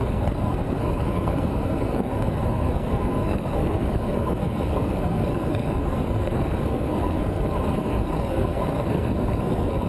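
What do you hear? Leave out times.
Steady wind rush on the microphone with tyre noise on asphalt, from a carbon high-racer recumbent bicycle descending at speed.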